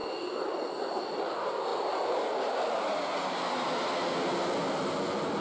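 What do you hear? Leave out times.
F-15DJ Eagle fighters' twin Pratt & Whitney F100 turbofans idling as the jets taxi: a steady high-pitched whine.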